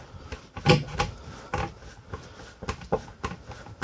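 Hand screwdriver working a screw out of a plywood board: a string of irregular small clicks and scrapes, with the sharpest knocks about a second in.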